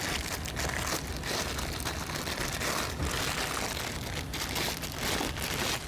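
Tool packaging being handled and torn open: irregular crinkling and crackling of cardboard and plastic, with a brief high-pitched sound near the end.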